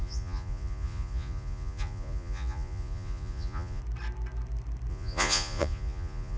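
Hand tools working a loosened broken lug bolt out of a wheel hub with a bolt extractor and wrench: light clicks and scrapes, then a sharp double clatter about five and a half seconds in. A steady low pulsing hum runs underneath.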